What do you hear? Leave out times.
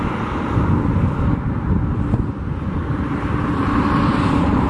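Boeing 767-200F freighter's jet engines running at taxi idle.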